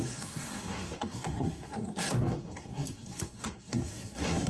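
Irregular clicks, knocks and rattles of hand tools and fasteners being worked on a pickup's roof-mounted brake light assembly, with one louder clunk about halfway through.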